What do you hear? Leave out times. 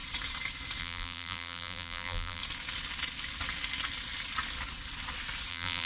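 Pejerrey fillets frying in olive oil in a small griddle pan, a steady sizzle, with occasional taps and scrapes of a metal spatula working them in the pan.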